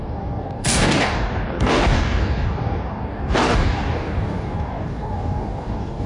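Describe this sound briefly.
Battlefield gunfire and artillery blasts: seven sharp reports at uneven intervals, each with a short echoing tail, over a steady background hiss with a faint hum.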